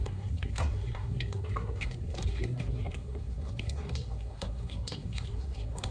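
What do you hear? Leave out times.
A Chihuahua gnawing on a bone: faint, irregular crunching and clicking of its teeth on the bone.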